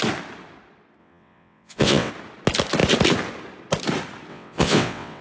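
Gunshots, each sharp crack trailing off in an echo. There is one shot just after the start and a short dead gap, then a run of shots: several in quick succession around the middle, then single shots a little under a second apart.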